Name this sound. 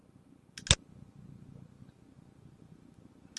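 computer mouse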